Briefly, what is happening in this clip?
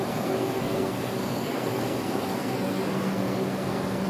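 An R62 New York subway train standing at the platform: a steady mechanical hum with several held tones over a constant rushing noise.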